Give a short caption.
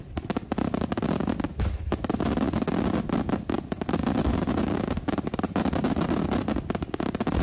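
Daytime aerial fireworks shells bursting overhead in a dense, rapid, almost unbroken barrage of bangs.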